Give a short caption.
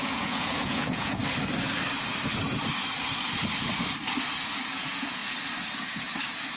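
Railway passenger coaches rolling past on the track, their wheels rumbling with a few sharp clicks, the sound fading away as the last coach draws off.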